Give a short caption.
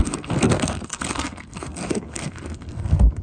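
Plastic pouch crinkling and rustling as it is handled and searched, close to the microphone, with irregular knocks.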